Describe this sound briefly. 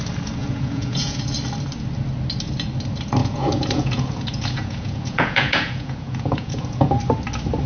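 An egg frying in hot oil in a nonstick pan.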